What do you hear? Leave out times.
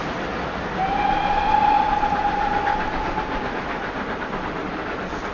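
Steam train running away into the distance, its rumble slowly fading.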